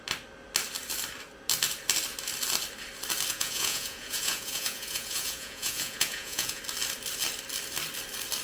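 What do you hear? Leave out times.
Small Harbor Freight flux-core wire welder crackling and sputtering as a bead is laid.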